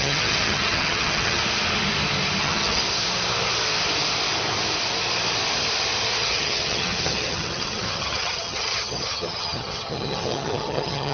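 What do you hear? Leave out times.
Pulling tractor's engine running flat out under load, with a loud high steady whine over the engine noise.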